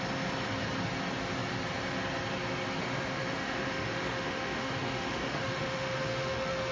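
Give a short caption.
Steady machinery hum with a faint whine.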